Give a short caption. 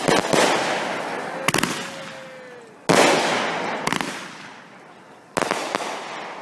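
Legend Fireworks 'Bustin' Loose' 500-gram, 30-shot salute cake firing.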